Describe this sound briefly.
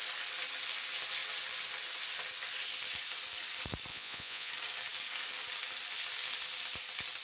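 Curry leaves, green chilli and dried red chillies sizzling in hot oil in an aluminium kadai for a tempering, stirred with a slotted spoon.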